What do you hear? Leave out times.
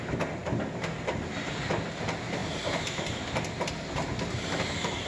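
ERP 900 fridge-compressor cutter spinning a sealed refrigerator compressor in its chuck as it cuts through the steel shell: a loud, dense clatter and grinding of metal.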